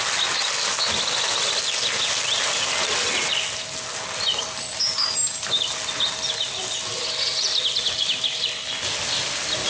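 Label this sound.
frying pan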